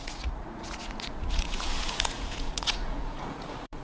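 Foil booster-pack wrappers crinkling and crackling as a stack of trading-card packs is handled, with a few low bumps. The sound breaks off abruptly near the end.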